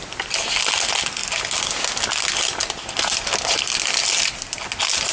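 Crinkly plastic-and-foil snack-bar wrappers being handled, rustling in irregular bursts.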